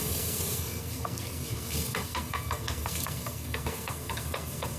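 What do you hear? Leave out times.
Beaten egg sizzling in a square tamagoyaki pan over a gas flame while long cooking chopsticks stir the setting layer.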